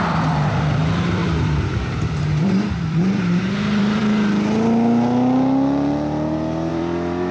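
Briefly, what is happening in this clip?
Mercedes 500 SLC Group 2 race car's V8 under hard acceleration uphill.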